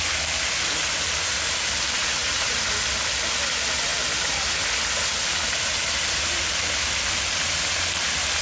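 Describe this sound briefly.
Park fountain: many thin jets falling back into a shallow pool, a steady rain-like splashing and patter of water.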